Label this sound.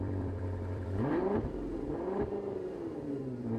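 car exhaust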